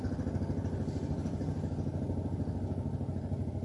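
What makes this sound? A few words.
engine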